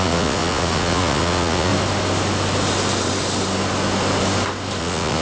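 Gas-heated cotton candy machine running with a steady mechanical hum as its head spins out floss, dipping briefly about four and a half seconds in.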